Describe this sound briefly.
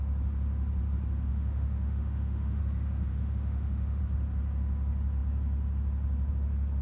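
Mercedes-AMG G65's twin-turbo V12 idling steadily, heard from inside the cabin as an even low hum.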